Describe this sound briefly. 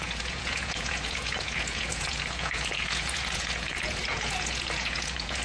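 Frozen lumpia (Filipino spring rolls) frying in shallow oil in a skillet: the oil sizzles with a continuous crackle of small pops as the wrappers brown.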